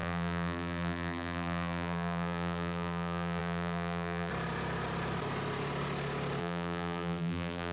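Nissan S13's engine idling steadily on newly fitted stiff polyurethane motor mounts, which pass its vibration straight into the body so that things rattle. A brief blip of revs near the end.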